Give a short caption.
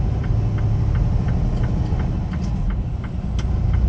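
Semi-truck's diesel engine running, heard from inside the cab as the truck gets going, a steady low rumble with a fast, even ticking over it.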